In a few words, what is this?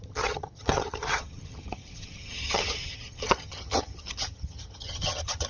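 cat eating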